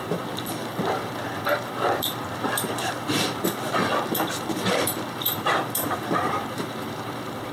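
English Mastiff turning circles on carpet: a scatter of short clicks and knocks from its movement, the loudest about halfway through, dying away for the last second or so.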